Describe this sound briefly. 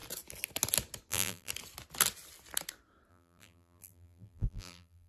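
Food and packaging handling sounds.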